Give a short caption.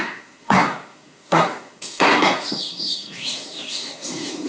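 Umbrella cockatoo knocking against the wooden floor while playing.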